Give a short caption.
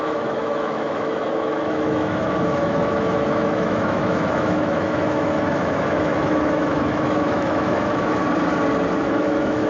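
Small four-wheeled diesel shunting locomotive approaching at low speed.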